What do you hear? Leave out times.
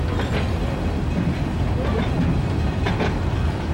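Freight wagons of a train rolling past close by.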